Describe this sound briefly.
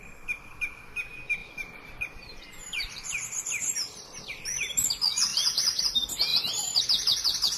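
Songbirds singing and chirping, several overlapping phrases: runs of evenly spaced notes alternating with quick, high trills.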